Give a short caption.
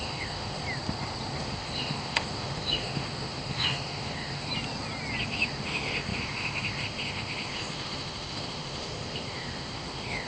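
Insects trilling steadily at two high pitches, with many short, high, falling chirps repeating through it, some in quick runs.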